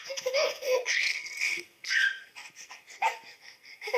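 A baby laughing in a string of short bursts, loudest near the start and again about two seconds in.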